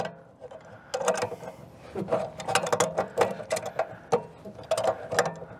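Channel-lock pliers working an RV water heater's pressure-relief valve loose and spinning it out of the tank: a quick, uneven run of metallic clicks and scrapes as the jaws slip, re-grip and turn the valve.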